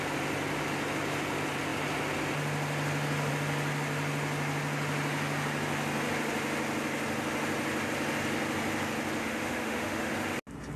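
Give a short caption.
Marine diesel engines running in a ship's engine room.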